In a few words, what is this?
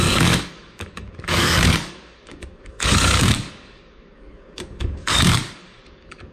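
power driver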